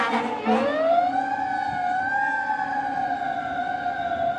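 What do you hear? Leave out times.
Fire engine siren wailing.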